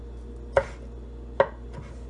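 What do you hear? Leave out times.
Chef's knife chopping fresh basil leaves on a wooden cutting board.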